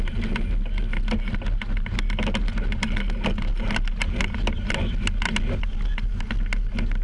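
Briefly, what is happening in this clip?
Loud wind buffeting on the microphone, with constant crackling, over water rushing along the hull of a Tartan 10 sailboat sailing heeled over in a fresh breeze.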